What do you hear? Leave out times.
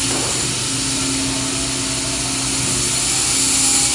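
Steady machine hum from a large Husky plastic injection molding machine running, with a constant pump tone.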